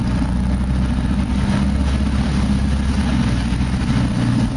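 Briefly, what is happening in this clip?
Off-road 4x4 engine running steadily while the vehicle drives over a rutted, muddy woodland track, heard from inside the cab. The sound is a continuous low rumble whose pitch shifts a little as the revs rise and fall.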